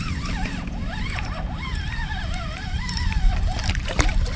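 Spinning reel being wound in while a small hooked sheepshead splashes at the water's surface near the end, over a steady low rumble of wind on the microphone.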